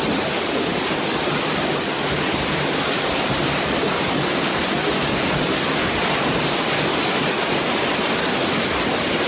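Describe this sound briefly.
Flood-swollen river rushing past, a steady, unbroken noise of churning water.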